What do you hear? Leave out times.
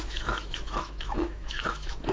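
Shaved ice being crunched and chewed close to a clip-on microphone.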